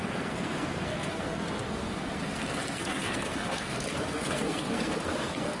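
Hot-spring water running and splashing steadily in a stone hand-bath fountain, over a low street rumble.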